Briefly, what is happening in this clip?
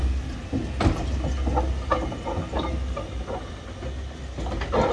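1887 steam tram locomotive of the metre-gauge Chiemseebahn running slowly with its carriages.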